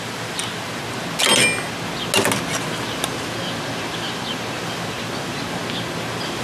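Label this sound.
hand tools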